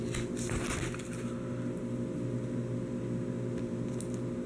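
Plastic sleeve page of a trading-card binder being turned: a few sharp crinkly clicks in the first second, the loudest about a second in, then a faint tap near the end. A steady low electrical hum runs underneath.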